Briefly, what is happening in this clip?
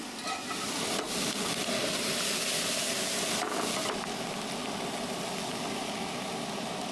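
A kitchen knife chopping peppers on a plastic cutting board, about a dozen sharp taps.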